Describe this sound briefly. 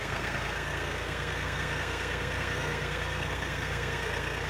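Kioti tractor's diesel engine running steadily, driving the loader hydraulics as the quick-attach plate is worked into a grapple. A whine rides over the engine and shifts in pitch now and then.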